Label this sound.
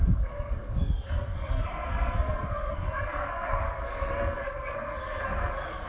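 beagles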